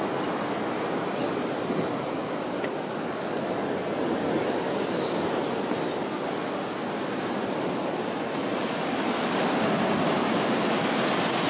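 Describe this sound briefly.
Rough sea surf breaking on a rocky coast.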